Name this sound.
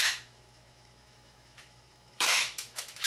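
airsoft gun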